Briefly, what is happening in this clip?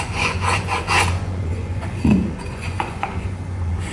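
Wooden marking gauge scoring a line along the edge of a cypress fingerboard blank, heard as quick, repeated scratching strokes.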